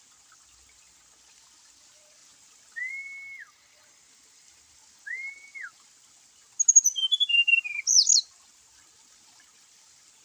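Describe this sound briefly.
Brown-chested jungle flycatcher singing.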